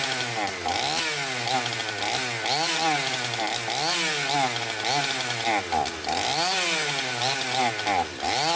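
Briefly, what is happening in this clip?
Two-stroke chainsaw being pull-started: a few short bursts as it is pulled over.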